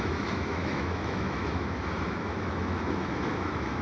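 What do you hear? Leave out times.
Double-stack intermodal well cars rolling past on the track, a steady rumble of wheels on rail.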